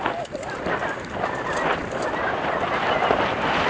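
Mountain bike descending a dirt forest trail: steady tyre noise on loose ground with frequent clicks and knocks from the bike rattling over bumps.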